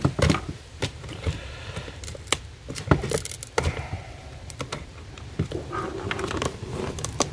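Flat-blade screwdriver prying and scraping at glued-in side-mirror glass in its plastic housing: irregular sharp clicks and scrapes of the steel tip against glass and plastic as the glass is worked loose.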